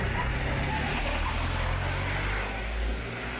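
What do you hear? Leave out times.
Low rumble of road traffic on a wet city street, over a faint steady hiss.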